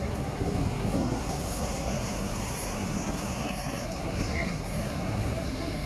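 Ocean surf from large waves with wind on the microphone: a steady, even rumble.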